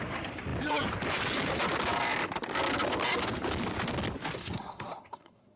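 A golf cart rolling over while driving fast on rough ground: very loud running and rattling noise, then a jumble of bangs and clatter as it tips over, cut off abruptly about five seconds in.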